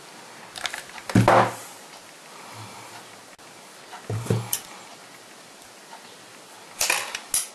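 Handling noises at a craft table as a hot glue gun and a silk cord are used: a few sharp clicks and knocks. The loudest comes about a second in, a couple of softer ones fall near the middle, and a quick cluster comes near the end.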